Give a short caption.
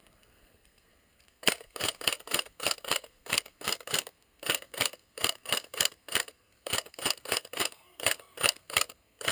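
Airsoft gun firing single shots in quick succession.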